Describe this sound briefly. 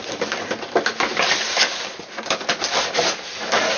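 Cardboard statue box being opened and its clear plastic clamshell tray slid out and handled: irregular scraping, sliding and clicking of cardboard and plastic.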